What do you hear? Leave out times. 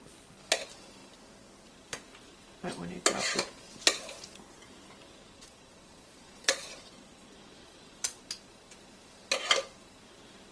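Metal spoon scraping and clinking against a glass mixing bowl while scooping thick sweet potato pie filling into a pie crust.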